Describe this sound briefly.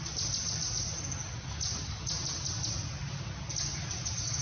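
Outdoor ambience of chirping trills from wildlife.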